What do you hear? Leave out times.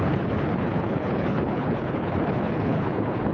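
Loud, steady wind rush buffeting the microphone while riding along a road, with the vehicle's running and road noise mixed underneath.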